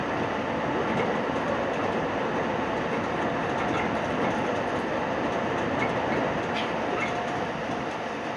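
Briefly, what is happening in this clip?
Kintetsu Nara Line rapid express train running at speed through a tunnel, heard from the front of the train: a steady rumble of wheels on rail.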